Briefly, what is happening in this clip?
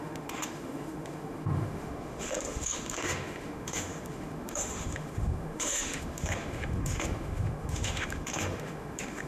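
Cooked rice, chopped boiled egg and dry dog-food kibble being mixed by hand in a stainless steel bowl: soft squishing with irregular clicks and scrapes against the bowl.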